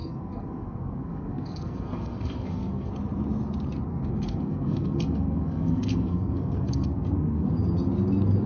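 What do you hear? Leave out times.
Metal climbing gear clinking and jangling now and then: carabiners and other protection racked on harnesses.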